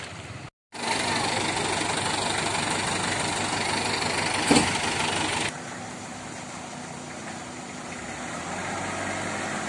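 Vehicle engine idling under a steady hiss, with a brief dropout about a second in and a single click near the middle.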